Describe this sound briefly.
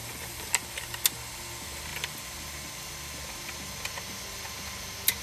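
Scattered short plastic clicks and rattles of wiring-harness connectors being handled and plugged back in, over a steady low hum.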